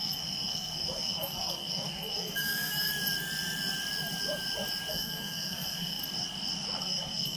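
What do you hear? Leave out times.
Night chorus of crickets chirping without a break, two high steady pitches, one of them pulsing rapidly, over a steady low hum.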